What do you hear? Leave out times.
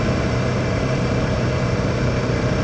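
2007 BMW F650 GS's single-cylinder engine pulling under acceleration.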